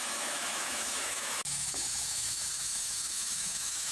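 Garden hose spray nozzle spraying water into a plastic storage bin as it fills: a steady hiss with a brief break about one and a half seconds in.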